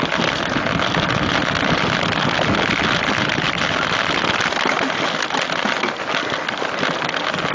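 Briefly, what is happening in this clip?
Mountain bike riding over a dry dirt singletrack: tyres rolling over grit and dry leaf litter make a steady, dense crackle of tiny clicks, with small knocks from the bike over bumps.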